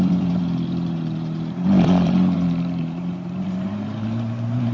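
Ferrari V8 engine running at low revs as the car crawls forward. About two seconds in there is a short, loud throttle blip, and the revs rise gently toward the end.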